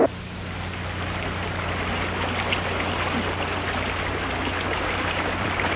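A loud special-effect sound with a falling whistling tone cuts off suddenly a fraction of a second in. After it, only a faint hiss with scattered crackles and a steady low hum from the old soundtrack remains.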